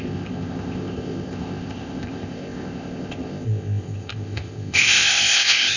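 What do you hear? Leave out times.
Cordless drill running with a steady hum, boring pocket holes through a pocket-hole jig into a 2x4.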